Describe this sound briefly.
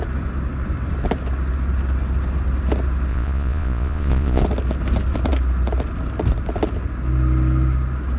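Pickup truck engine running, heard from inside the cab; its pitch rises and drops several times as the truck changes speed and gear. Light jingling and rattling clicks are scattered over it.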